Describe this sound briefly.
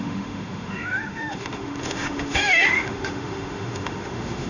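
Orange-and-white house cat meowing to ask for something.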